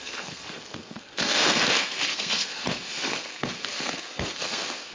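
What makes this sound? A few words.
snow brush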